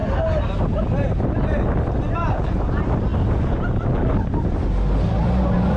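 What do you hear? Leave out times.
Outrigger boat's engine running steadily under wind buffeting the microphone, with passengers' voices and laughter over it.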